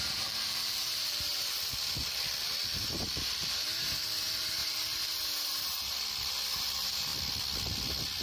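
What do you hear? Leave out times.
Chainsaw engine running at full throttle while ripping a lengthwise slab cut through an ash log in an Alaskan chainsaw mill. Its pitch sags and recovers again and again as the chain loads up in the wood.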